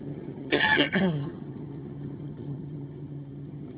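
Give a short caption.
Steady low drone of a car's engine and tyres heard from inside the cabin while driving.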